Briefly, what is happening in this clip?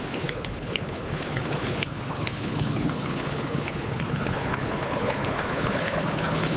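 Steady roar of heavy highway traffic close by, with cars, buses and trucks passing and engine notes rising and falling.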